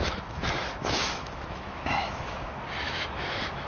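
A man breathing hard after bowling a fast delivery, with soft footsteps as he walks on artificial turf. A few breaths and steps come in the first second, then it settles quieter.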